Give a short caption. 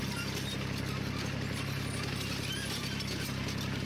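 Rotary tiller's engine running steadily under load while its tines churn dry, clumpy soil, a constant loud mechanical hum under a dense rushing clatter.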